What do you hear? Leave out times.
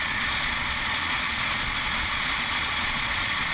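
Zero S ZF9 electric motorcycle at racing speed, recorded by a camera on its own fairing: heavy wind rush over the microphone.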